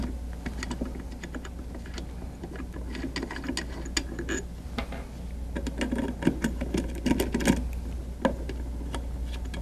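A small screwdriver backing out the screws of the plastic injector cap on a Fleck 5800 water-softener control valve: faint, irregular clicks and ticks of the driver tip and screws against the plastic body, with light handling of the parts.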